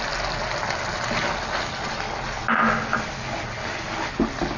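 Wooden spatula scraping spice powder out of a ceramic bowl and stirring a thick paste in a frying pan, with one sharp knock a little past halfway and two lighter taps near the end.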